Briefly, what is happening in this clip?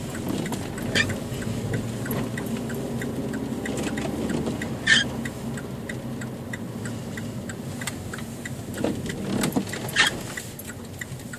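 Car cabin noise while driving.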